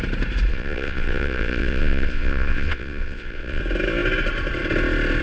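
Dirt bike engine running at low speed, its revs rising and falling as the bike climbs a rocky creek bed. A single sharp click about three seconds in.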